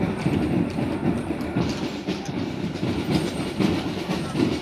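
Two-horse dray rolling over brick paving: hooves clopping and cart wheels rumbling in a steady, uneven clatter.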